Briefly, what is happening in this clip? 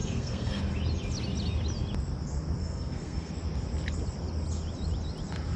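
Outdoor ambience by a pond: a steady high insect drone over a low steady hum.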